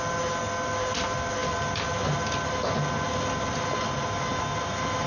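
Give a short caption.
Tipper mechanism of a 1/14 scale RC Mercedes-Benz dump truck whining steadily as it lowers the tipper bed.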